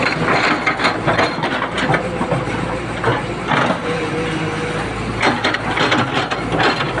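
Tata Hitachi tracked excavator at work: its diesel engine running steadily, with frequent irregular clanks and knocks as the boom and bucket dig into earth.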